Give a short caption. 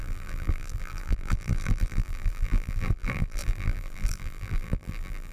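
Mountain bike riding fast over a dirt trail: wind rushing over the microphone and a low rumble, with frequent sharp knocks and rattles from the bike jolting over bumps.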